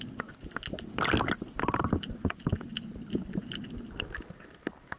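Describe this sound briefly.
Seawater sloshing and bubbling against an action camera's waterproof housing as it goes under and back up through the surface, with many sharp crackles and clicks.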